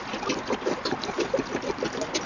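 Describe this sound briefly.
Used engine oil being poured into a funnel packed with cotton and filter wool, gurgling and splashing unevenly.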